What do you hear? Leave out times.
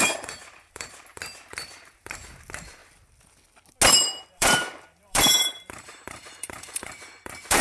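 Glock 19 9mm pistol firing quick strings of shots at steel targets, the hits ringing out as metallic clangs.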